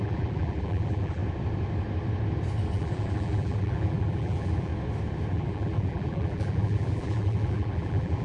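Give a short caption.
Cummins ISL9 diesel engine of a NABI 40-foot city bus running steadily, heard from inside the rear of the bus.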